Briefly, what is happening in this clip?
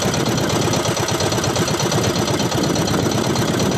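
Outrigger fishing boat's engine idling steadily.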